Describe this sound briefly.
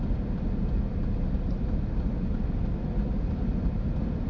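Steady low rumble of a car idling while stopped, heard from inside the cabin.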